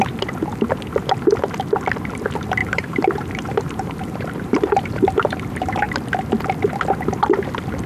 WATRMisc glacier melting and trickling through some rocks TK SASSMKH8020
Ice melting and trickling through some rocks at the edge of a glacier. At the end there is some rockfall happening in the distance.
Microphones: Sennheiser MKH 8020 in SASS
Recorder: Zaxcom Maxx